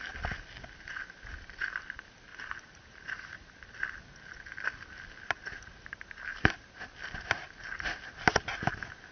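Footsteps crunching on a shingle beach at an ordinary walking pace, about one and a half steps a second, with a few sharper clicks in the second half.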